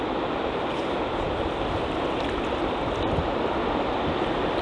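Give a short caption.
Steady rush of fast-flowing river water around a wading angler, with wind gusting on the microphone now and then.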